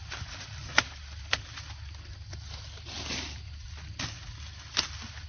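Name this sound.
snapping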